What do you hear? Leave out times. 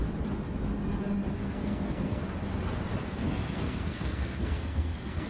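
Freight train cars (tank cars, an autorack, covered hoppers) rolling past at close range: steel wheels clacking over the rails with a steady rumble and rattle.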